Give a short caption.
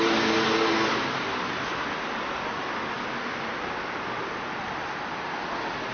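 Street traffic noise.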